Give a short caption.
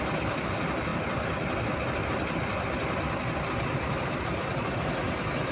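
Heavy diesel engine idling: a continuous, even drone that stays the same throughout.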